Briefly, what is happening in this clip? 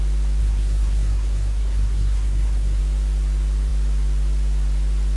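Steady electrical mains hum: a low, unchanging buzz with a row of fainter overtones above it.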